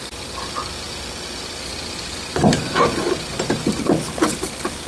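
Light clicks and knocks of a small steel spacer plate being handled on a steel guide rod and threaded rod, starting about halfway in, with one sharper click at the end.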